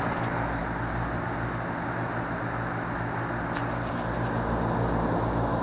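2003 Lennox Elite 1.5-ton heat pump outdoor unit running normally in heat mode: the compressor and condenser fan make a steady low hum with fan noise, and there is a faint click about four seconds in.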